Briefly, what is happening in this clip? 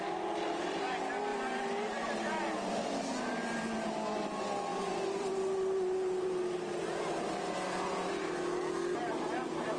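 Engines of several midget race cars racing together on a dirt oval. The engine notes keep rising and falling as the cars pass through the turns and accelerate down the straights, many pitches overlapping.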